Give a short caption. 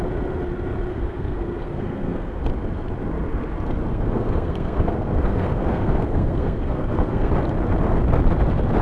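Steady rumbling noise of a bicycle rolling over paving stones, heard from a camera mounted on the bike.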